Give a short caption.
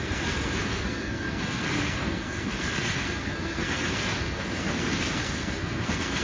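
Freight train cars rolling past close by: a steady rumble with the clickety-clack of wheels over rail joints, and a faint thin wheel squeal now and then.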